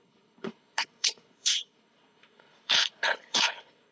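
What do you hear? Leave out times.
Close-up eating sounds from someone eating cooked shrimp: short, irregular bursts of wet chewing and lip smacking.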